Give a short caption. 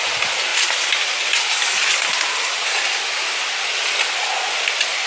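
Scattered sharp clicks and light knocks of bamboo poles being handled and lashed together.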